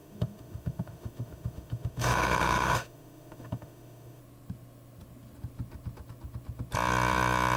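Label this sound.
desoldering gun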